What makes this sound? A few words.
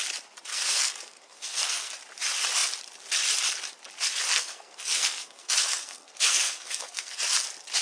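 footsteps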